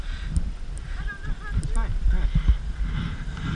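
Brief talking over a low, uneven rumble of wind and movement on a helmet camera's microphone.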